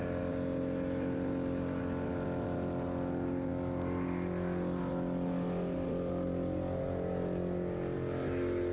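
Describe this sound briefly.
An engine running steadily at constant speed, with no revving or changes in pitch.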